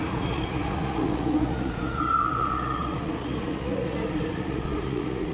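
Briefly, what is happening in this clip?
Siemens VAL 208 rubber-tyred metro running through a tunnel, its traction motors holding a steady whine over the rolling noise.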